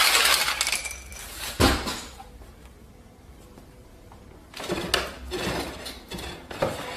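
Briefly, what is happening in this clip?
Household objects crashing and clattering, with glassy clinks, in two spells of noise with a sharp knock between them.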